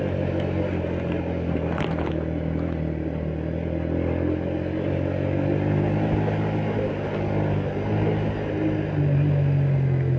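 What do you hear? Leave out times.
Yamaha Vega motorcycle's single-cylinder four-stroke engine running under load, pulling uphill with a heavy load of paper aboard, its note holding steady with small rises and falls in pitch.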